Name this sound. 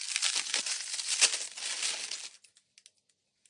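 faucet water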